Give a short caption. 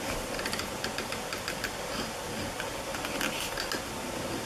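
Leather grooving tool cutting a groove along the edge of a piece of leather: faint, irregular small clicks and scratches in little clusters as the blade is pushed through the leather.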